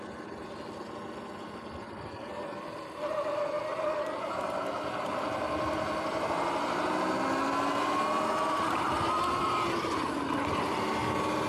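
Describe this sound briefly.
Sur-Ron X electric dirt bike's motor and primary belt drive whining under way.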